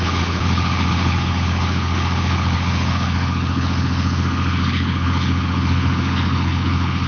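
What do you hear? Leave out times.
Engine of a tracked armoured bridge-laying vehicle running steadily at a low, even pitch.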